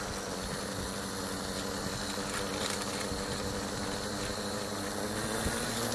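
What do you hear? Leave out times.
A motor vehicle's engine running steadily.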